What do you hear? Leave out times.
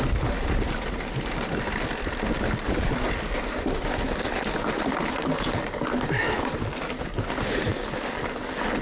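Wind buffeting the microphone of a mountain biker's camera, in two heavy rumbling gusts, over the steady noise of the bike moving along a narrow trail.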